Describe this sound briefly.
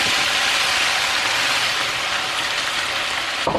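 Squid and cucumber sizzling in a hot frying pan, a steady hiss, stirred with chopsticks.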